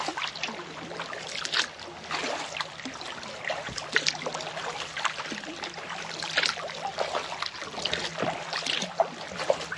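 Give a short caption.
Sea kayak paddle strokes: blades dipping and pulling through the water with splashing, and water dripping and trickling off the paddle between strokes.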